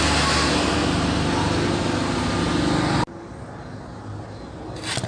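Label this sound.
background noise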